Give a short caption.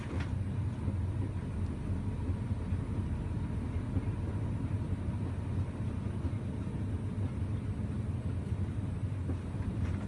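Truck engine running with a steady low drone, as when driving.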